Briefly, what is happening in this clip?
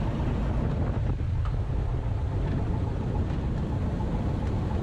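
Massey Ferguson 86 combine harvester running steadily and loudly from the driver's seat, its unloading auger working as grain pours into a trailer.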